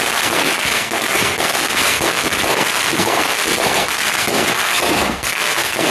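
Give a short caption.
Aerial fireworks firing in quick succession.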